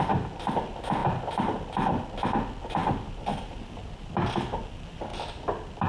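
Ratcheting wrench clicking in short, regular strokes, about two a second, as the front strut-top mount nuts are run down; the strokes pause briefly a little past halfway, then resume less evenly.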